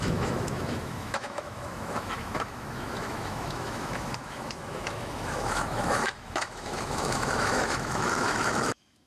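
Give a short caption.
Skateboard wheels rolling over rough concrete, swelling and fading, with several sharp clacks of the board hitting the ground. The sound breaks off abruptly a few times where the clips change.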